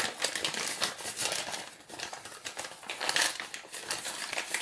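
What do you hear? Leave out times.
Plastic bag and paper packaging crinkling and rustling as it is handled, starting with the cardboard box being opened.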